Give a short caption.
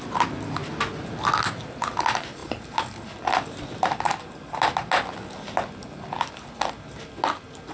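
Biting and crunching pieces of hard, dry dark-grey slate stone.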